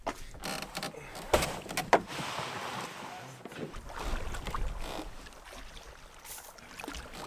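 Footsteps and knocks of a canoe being carried overhead on a forest trail, then, about four seconds in, a canoe being paddled, with paddle strokes and water.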